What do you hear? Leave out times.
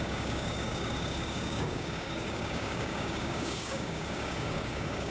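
Heavy diesel semi truck engine running steadily at low speed as it tows a house on a multi-axle house-moving trailer, with a thin steady high whine over it.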